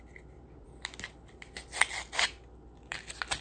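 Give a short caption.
A plastic snack wrapper is handled and torn open. A few faint clicks come first.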